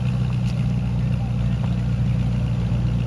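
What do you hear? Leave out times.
Ferrari 458 Italia's V8 idling steadily, a deep even burble from its exhaust with no revs.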